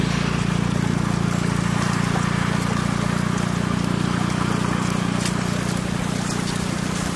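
An engine running steadily with a constant low hum.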